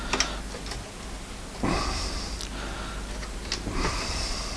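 Two breaths close to the microphone, about one and a half and three and a half seconds in, with a few faint sharp clicks scattered between them.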